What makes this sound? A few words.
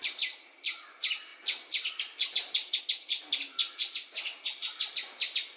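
bird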